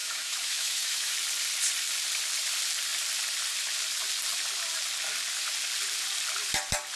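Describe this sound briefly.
Skewered, flour-coated mussels deep-frying in a wide, shallow pan of hot oil: a steady sizzle as they are stirred with metal tongs.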